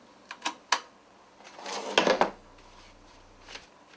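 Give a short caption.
Handling noises as a vinyl LP is set on a portable record player.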